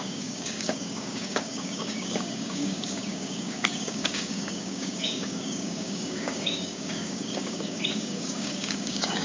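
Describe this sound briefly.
Scattered small clicks and taps of hands handling a scooter's plastic rear mudguard and the small lights mounted on it, over a steady outdoor background.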